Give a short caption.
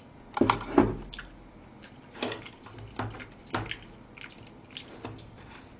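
A woman eating stir-fried ramen noodles.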